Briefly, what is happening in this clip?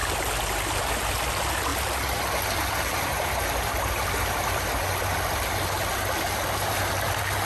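Shallow creek water running steadily over a pebble riffle, a continuous rush.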